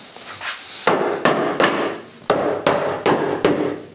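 About eight sharp wooden knocks, each with a short ring, coming roughly three a second from about a second in.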